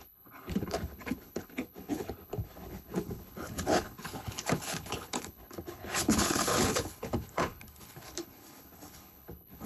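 Corrugated cardboard box flaps being pulled open by hand: irregular scraping and rustling of cardboard, loudest about five and a half to six and a half seconds in, with a single sharp snap shortly after.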